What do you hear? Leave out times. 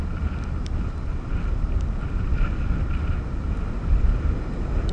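Strong storm wind from Hurricane Hermine buffeting the microphone in gusts, over the noise of heavy surf.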